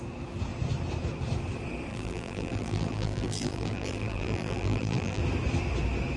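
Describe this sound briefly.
Kawasaki M8 electric multiple-unit train standing at the platform, its onboard equipment running with a steady hum over a low rumble.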